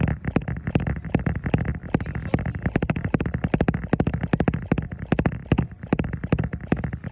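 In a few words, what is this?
treadmill footsteps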